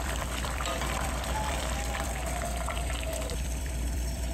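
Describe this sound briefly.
Water boiling in a small hammered aluminium saucepan with kale leaves blanching in it, bubbling with many small pops. A few sharp clicks come from wooden chopsticks against the pot.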